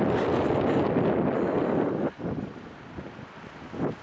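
Wind buffeting the camera's microphone in a loud, unpitched rush that drops off sharply a little over two seconds in.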